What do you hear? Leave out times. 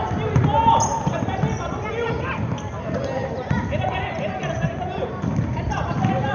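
A basketball being dribbled and bounced on a wooden gym floor during a youth game, under continual background voices.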